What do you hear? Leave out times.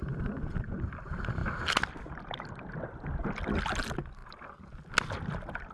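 Water splashing and rushing along the hull and outrigger of a one-person outrigger canoe paddled hard through choppy water, with irregular splashes from the paddle strokes and the chop. Several heavier splashes come in the later part, the last as the canoe rolls over and capsizes.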